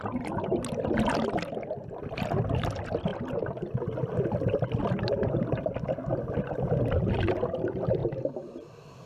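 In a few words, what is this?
underwater bubbles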